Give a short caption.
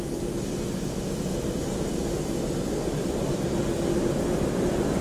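BR Class 11 diesel-electric shunter's engine running as the locomotive moves past, its steady drone growing louder as it draws near.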